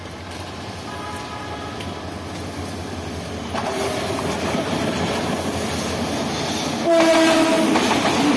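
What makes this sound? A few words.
train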